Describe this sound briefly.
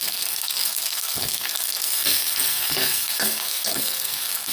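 Sliced onions sizzling in hot oil in a metal wok, with a spatula scraping and clinking against the pan as they are stirred.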